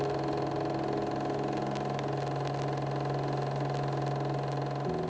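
Steady drone of held low tones, shifting to a new set of pitches about four and a half seconds in, with a few faint clicks over it.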